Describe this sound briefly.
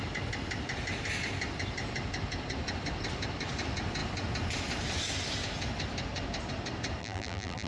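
Construction-site machinery: a steady low rumble of heavy engines with a fast, even rattle that comes and goes.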